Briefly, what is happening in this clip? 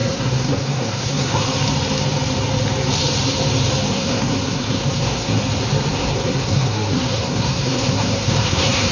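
Fish pieces frying in a pan, a steady sizzle, with a steady low hum underneath.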